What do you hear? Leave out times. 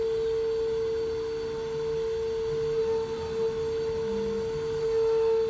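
The 3.5 kW air-cooled spindle of a 1325 CNC woodworking router runs at a steady speed, giving a faint, pure whine at a single pitch.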